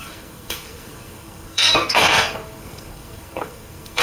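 Frying pan knocking and clattering on a glass-ceramic induction hob as it is tilted to spread the olive oil: a handful of sharp knocks with short ringing tails, the loudest pair close together in the middle.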